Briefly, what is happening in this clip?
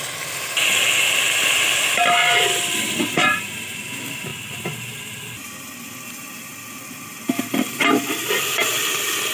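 Mutton sizzling as it fries in its spice paste in an aluminium pot.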